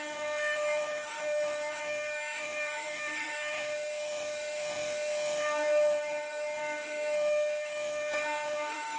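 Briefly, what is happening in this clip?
CNC router spindle cutting a scroll pattern into a wooden board, with a steady high whine.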